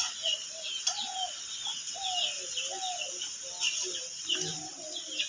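Birds chirping over and over, with lower calls underneath and a few faint sharp clicks.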